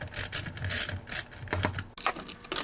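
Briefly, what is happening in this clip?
Socket ratchet clicking in quick runs as the screws of a sump pump cover are run in snug, with scattered taps and knocks of the tool and hands on the cover.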